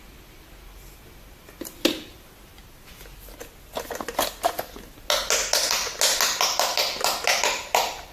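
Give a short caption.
Silicone bubble buttons of an electric quick-push pop-it game being pressed by fingers, each press a sharp click.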